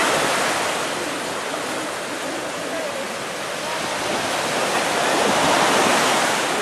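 Ocean surf breaking and washing up a sandy beach, a steady rushing noise that surges near the start and again about five and a half seconds in.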